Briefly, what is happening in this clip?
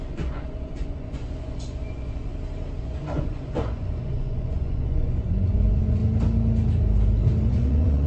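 Alexander Dennis Enviro400 double-decker bus heard from inside: the diesel engine and driveline rumble under way, with a whine that rises and falls as the bus speeds up and slows, and clicks and rattles from the interior fittings.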